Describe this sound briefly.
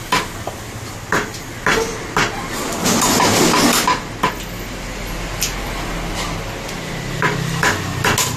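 Cleavers chopping goat meat on a wooden tree-trunk chopping block: sharp, irregular knocks, sometimes in quick runs.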